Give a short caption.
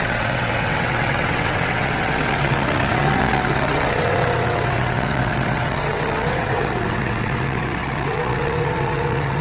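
LS R4047 compact tractor's diesel engine running steadily as the tractor drives slowly along a woodland track.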